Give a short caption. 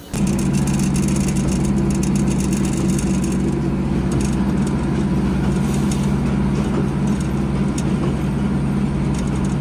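Train running.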